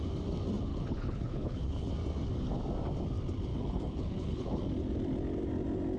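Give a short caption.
Yamaha YZ250 two-stroke dirt bike engine running under load off-road.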